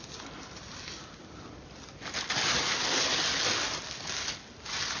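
Bubble wrap crinkling as it is folded back over wet felt and smoothed down by hand, louder in the second half.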